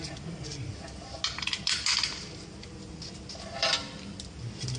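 Metal parts clinking: a quick cluster of sharp clinks about one and a half seconds in, then one more a little before four seconds.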